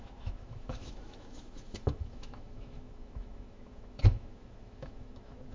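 Hand and cloth wiping out the plastic filter sump at the bottom of a dishwasher tub, with scattered light taps and rubbing. One louder knock about three and a half seconds in.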